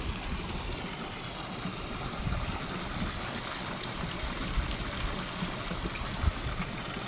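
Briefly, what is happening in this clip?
Flowing river water, with water pouring and trickling off a cast net as it is hauled up out of the river.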